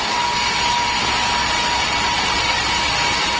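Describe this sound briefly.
Bandsaw mill running steadily while sawing red meranti into boards: a constant whine over dense sawing noise.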